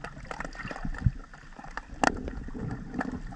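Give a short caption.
Underwater sound picked up by a submerged camera.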